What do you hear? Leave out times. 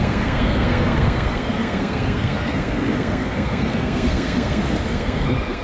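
Downtown street ambience: a steady rumble of traffic.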